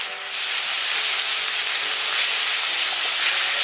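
Onion and spice masala frying in oil in a metal karahi, a steady sizzle, with a spatula stirring it through the pan.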